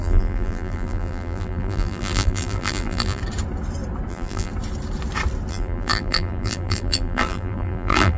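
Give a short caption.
Small metal scissors snipping a succulent's roots, with scattered light metal clicks of the scissors and tweezers against the tray.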